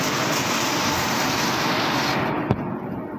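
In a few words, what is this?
agglomerator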